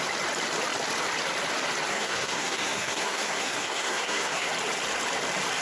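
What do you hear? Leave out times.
Shallow river water running steadily over rocks and spilling through small cascades between stones.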